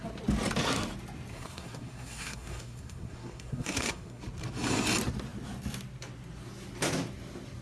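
Rustling and scraping of cardboard boxes and ceiling fan parts being pushed aside by hand, in several short bursts, over a steady low hum.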